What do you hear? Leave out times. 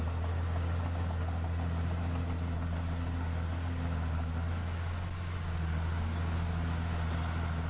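Komatsu D51PX bulldozer's diesel engine running steadily under load.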